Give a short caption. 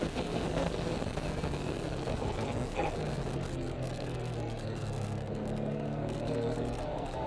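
2004 Porsche 996's flat-six engine heard from inside the car at track speed. Its pitch climbs repeatedly under acceleration and drops back at each gear change, with a longer fall in pitch as the car slows for a corner. Road and tyre noise sit underneath.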